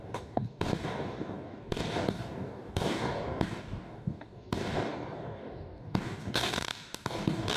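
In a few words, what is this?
firework cake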